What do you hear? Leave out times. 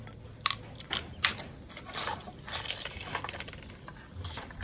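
Small plastic toy kitchenware clicking and clattering against a tiled floor as a baby monkey handles it.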